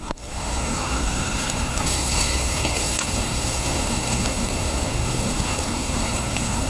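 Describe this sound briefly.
Charcoal fire under skewered ground-meat kebabs and tomatoes.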